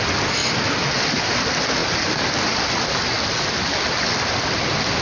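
Steady wash of sea surf, an even rushing noise without breaks.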